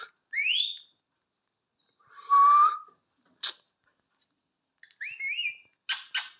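Rose-ringed parakeet giving a string of short whistles and squeaky calls, one a quick rising whistle, with a sharp click near the middle and three quick sharp chirps near the end.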